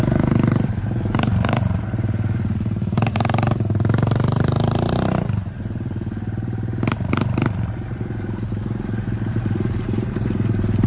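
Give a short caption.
Small quad (ATV) engine running, the throttle opening and easing off.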